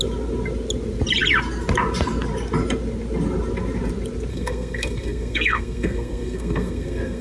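Budgerigars chirping softly: two thin calls, each falling in pitch, about one and a half seconds in and again about five and a half seconds in, over a steady low hum and a few faint ticks.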